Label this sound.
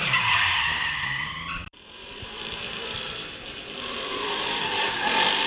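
drift car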